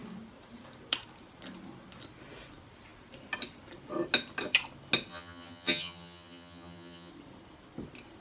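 Metal fork clinking and scraping against a dinner plate, a few scattered clicks, then a quick cluster of sharp clinks about four to six seconds in.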